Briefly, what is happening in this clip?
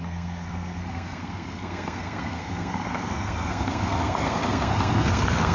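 A vehicle's engine and tyre noise, growing steadily louder as it drives closer.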